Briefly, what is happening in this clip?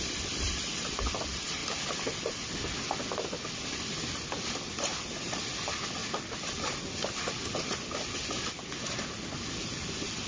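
Diced tomatoes, onions and ground beef sizzling as they sauté in a non-stick pot, with a metal spoon stirring and scraping and scattered light clicks of the spoon against the pot.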